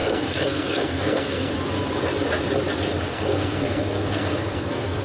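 Ground coconut-and-onion masala paste sizzling in hot oil in a metal pot as it is sautéed, with light scrapes from a metal spoon stirring it against the pot.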